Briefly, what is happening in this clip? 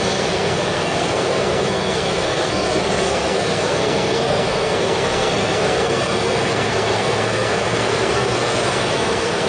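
Steady, unbroken city background rumble from an open-air vantage point over a construction site next to a railway station, with no distinct events standing out.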